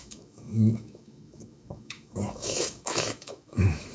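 A person biting into and chewing the soft, very juicy flesh of a ripe Charentais melon, with wet mouth sounds coming in several short bursts.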